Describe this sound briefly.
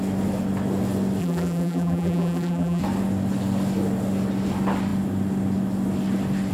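A motor humming steadily.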